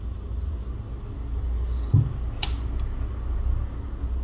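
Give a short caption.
Irregular light clicks and taps of small repair tools and parts being handled on a smartphone during a button flex cable replacement.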